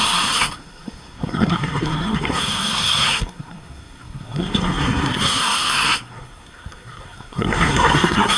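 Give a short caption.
Scuba diver breathing underwater through a regulator.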